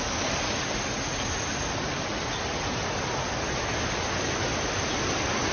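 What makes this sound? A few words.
insects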